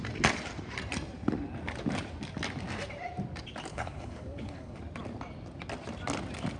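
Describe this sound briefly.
Ball hockey play: scattered sharp clacks and knocks of sticks hitting the ball and each other, irregular and at no steady rhythm, with scattered voices and shouts from players and onlookers.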